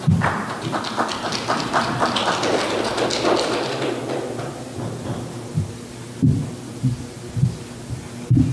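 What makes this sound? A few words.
microphone handling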